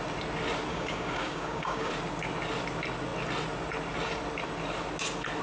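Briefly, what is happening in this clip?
Someone chewing a mouthful of grain-free cereal in milk: scattered soft crunches and clicks over a steady low hum.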